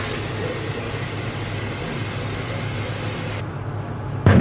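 Tap water running into an electric kettle, cutting off just before three and a half seconds in, then three loud clunks as the kettle is handled and set down.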